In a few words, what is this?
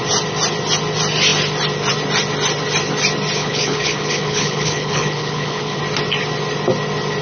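brush scrubbing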